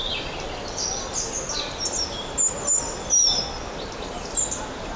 stromboli, ginostra - evening birds
evening ambience, autumn on stromboli